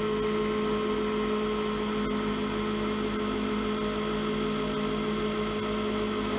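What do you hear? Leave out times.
Lathe running with a cast Alumilite resin pen blank spinning on its mandrel, a turning tool taking light clean-up passes that cut through cured CA glue fills in the resin: a steady motor hum and whine with cutting noise.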